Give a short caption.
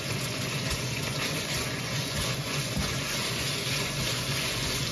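Beef sizzling in hot oil in a wok as it is stir-fried with a spatula.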